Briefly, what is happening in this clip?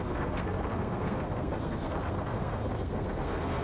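Suzuki DR-Z400SM single-cylinder motorcycle riding along a road, with wind rushing over the microphone.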